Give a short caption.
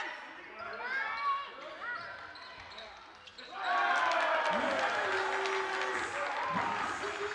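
Basketball game in a gym hall: the ball bouncing on the wooden floor amid players' and spectators' shouts echoing in the hall.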